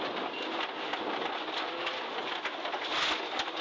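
Inside the cabin of a Subaru Impreza N14 rally car, gravel and grit pelt the underbody and wheel arches in a dense crackle. The turbocharged flat-four engine is faint beneath it as the car slows hard on a loose, wet gravel stage. A brighter burst of spray comes a little after three seconds.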